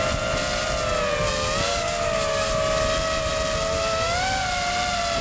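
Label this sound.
quadcopter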